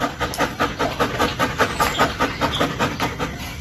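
Belgian Malinois panting quickly and steadily, close by.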